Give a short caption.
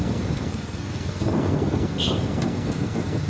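Engine and road noise of a vehicle driving along a street, a steady low drone that swells a few times.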